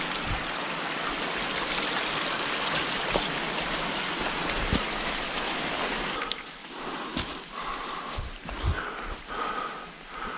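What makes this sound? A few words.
stream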